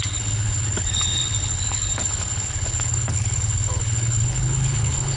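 Wet-forest ambience: a steady low rumble under a constant thin high whine, with a few brief high chirps and scattered sharp clicks, roughly one a second.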